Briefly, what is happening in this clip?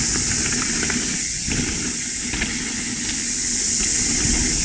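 Mountain bike riding along a dirt forest trail, heard as rumbling wind and rattle on the camera's microphone with scattered knocks, over a steady high-pitched hiss.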